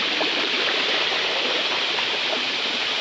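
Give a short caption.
Shallow, fast river rushing over rocks.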